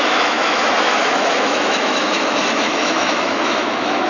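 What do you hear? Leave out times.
Boeing E-3D Sentry's four CFM56 turbofan engines on a low flypast, a steady loud jet rush as the aircraft passes and moves away.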